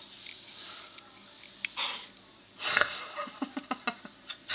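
Siberian husky breathing noisily and huffing through its nose: a few breathy bursts, the loudest about three seconds in, then a quick run of short low huffs.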